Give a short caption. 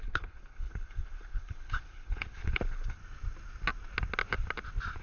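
Mountain bike ridden over paths and grass, heard from a camera mounted on the rider.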